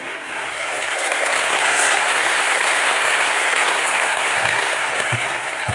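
Audience applauding, building over the first two seconds, holding, then thinning out near the end.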